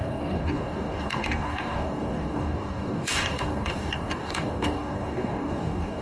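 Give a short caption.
Scattered clicks and knocks of things being handled over a steady low hum.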